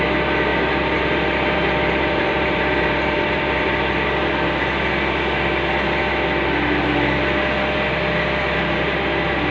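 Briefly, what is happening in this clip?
Walking excavator's diesel engine running steadily at a constant speed while its hydraulics hold the machine raised on its boom and wheeled legs.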